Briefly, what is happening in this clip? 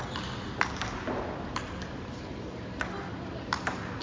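Table tennis rally.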